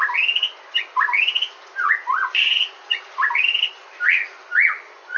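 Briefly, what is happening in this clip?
White-rumped shama (Sumatran murai batu) singing.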